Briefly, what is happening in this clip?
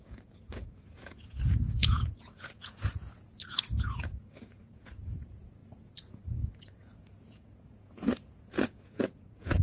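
Close-miked chewing and crunching of powdery freezer frost.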